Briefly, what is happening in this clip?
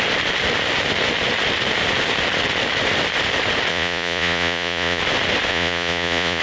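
Steady hiss and crackle of an old film soundtrack transfer, with no distinct sound events.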